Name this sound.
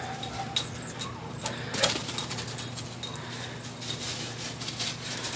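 dog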